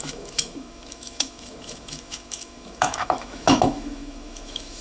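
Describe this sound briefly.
Small metallic clicks of a T8 Torx bit driver working the screws of a folding knife.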